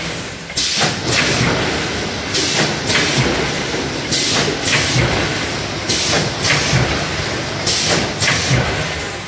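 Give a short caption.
Automatic vertical pouch packing machine running through its bagging cycle: sharp clacks of the sealing and cutting jaws.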